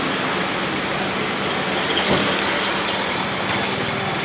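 Steady background hum of street traffic and engines, with one light click about two seconds in.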